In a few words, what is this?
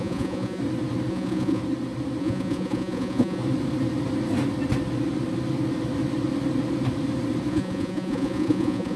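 pouring water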